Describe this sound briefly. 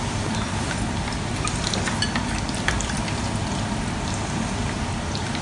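Sauced spaghetti scraped from a pan into a bowl.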